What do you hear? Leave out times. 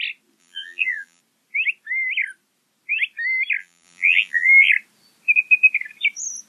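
LeConte's thrasher singing.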